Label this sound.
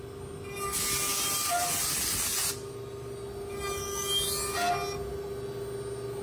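CNC router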